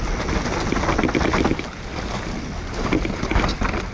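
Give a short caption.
Mountain bike descending a dirt trail: wind buffeting the microphone over the rumble of tyres on rough ground, with frequent clatters and knocks from the bike.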